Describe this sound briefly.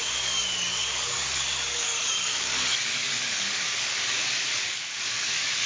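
A dust extractor runs with a steady rush, and an electric hand-held sander with a dust hose whines over it as it sands a wooden floor.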